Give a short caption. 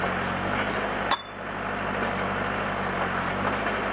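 Tractor engine running steadily at raised revs to supply pressure to a hydraulic post driver.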